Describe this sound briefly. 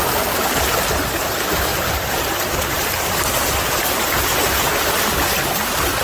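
Floodwater running fast along a flooded street.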